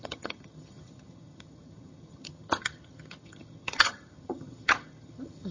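Hard plastic toy container being handled and pulled apart, giving a scatter of sharp plastic clicks and clacks. The loudest click comes about four seconds in, followed by a few softer knocks on the table.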